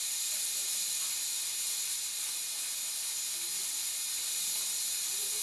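Steady hiss of a handheld gas torch flame playing on a brass trumpet valve slide, heating it to red to anneal the metal before its dents are removed.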